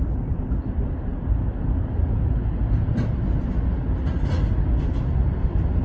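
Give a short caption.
Steady low rumble of outdoor city noise.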